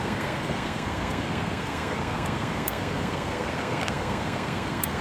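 Steady outdoor background hiss with a few short, sharp clicks: one about halfway through and two close together near the end. They are far too faint and thin to be gunshots from the firing line.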